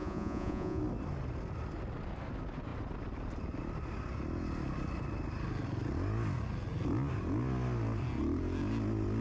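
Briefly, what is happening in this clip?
KTM 350 XC-F single-cylinder four-stroke dirt-bike engine, heard from the rider's helmet, revving up and backing off again and again.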